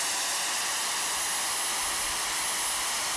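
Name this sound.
jet engine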